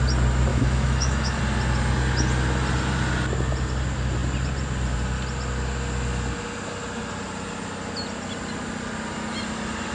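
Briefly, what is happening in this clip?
Outdoor ambience.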